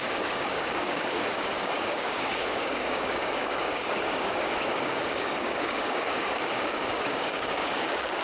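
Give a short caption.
Small rocky river rushing steadily over rocks.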